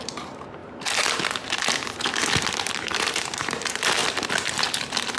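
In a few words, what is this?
plastic packaging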